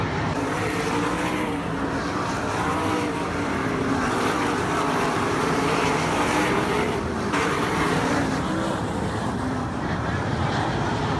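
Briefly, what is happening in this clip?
A pack of winged sprint cars racing on a dirt oval, their engines running loud and continuous, the pitch rising and falling as cars come round and pass.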